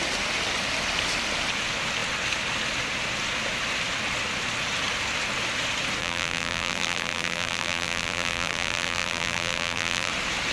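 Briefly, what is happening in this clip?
Steady rush of water flowing and splashing in a fountain.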